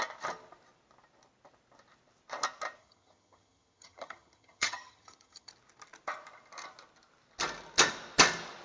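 Irregular clicks, knocks and scrapes of small metal and plastic parts handled by hand as the oil fill tube is fitted and its bolt started on a Honda GXV160 engine. The loudest knocks come in a quick cluster about seven and a half seconds in.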